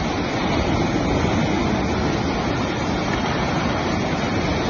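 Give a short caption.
Ocean surf breaking and washing up a sandy beach: a steady rush that swells and eases slowly.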